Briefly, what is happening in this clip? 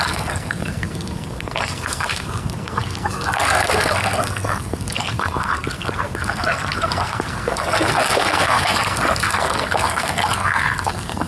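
A hen duck and her ducklings calling: rapid, continuous chatter that swells into several louder bouts.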